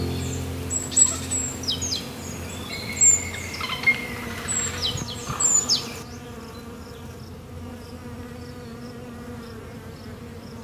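Small garden birds chirping and giving quick downward whistles over a low hum. About six seconds in, the sound turns fainter and steady, with a thin insect buzz.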